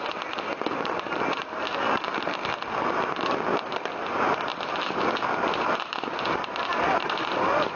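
Many fireworks and firecrackers going off at once all over a city: a dense, unbroken crackle of pops and bangs.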